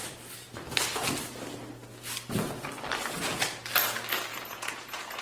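Hands rummaging in a cardboard box and picking up a bag of U-bolt nuts and washers: rustling with irregular taps and light knocks, over a steady low hum.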